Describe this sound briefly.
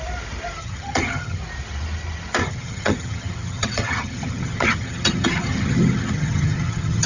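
Kamote cue frying in a pan of oil and caramelizing sugar.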